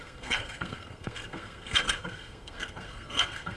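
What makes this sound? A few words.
stationary engine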